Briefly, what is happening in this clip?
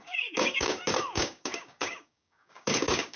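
Plastic mallets tapping the light-up mole buttons of a toy whack-a-mole game, in quick clusters of sharp knocks, with children's voices in between.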